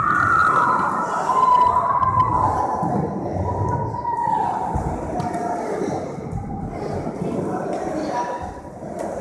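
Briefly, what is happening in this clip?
A skateboard rolling on a wooden ramp: a continuous rumble of the wheels, broken by thuds from the board.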